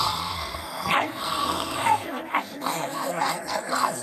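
Growling and snarling from people mimicking animals: a loud, harsh, rasping noise that starts suddenly and carries on for about four seconds.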